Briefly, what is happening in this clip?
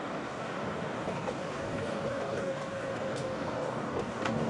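Engine hum and road noise inside the cabin of a moving car, steady throughout.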